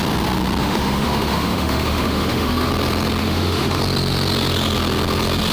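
Go-kart engine running at speed, its pitch climbing steadily as the kart accelerates out of a bend onto a straight.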